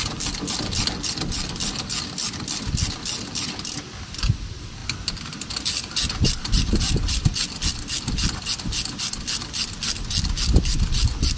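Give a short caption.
Hand ratchet clicking in a long, even run of rapid clicks as a hose clamp on a truck's charge-air cooler hose is loosened.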